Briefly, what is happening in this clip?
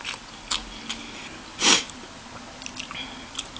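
A person chewing food with the mouth close to the microphone.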